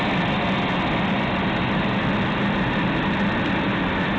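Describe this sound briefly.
Jet airliner cabin noise at cruise altitude: steady engine and airflow noise heard from inside the cabin, with a steady low hum under it.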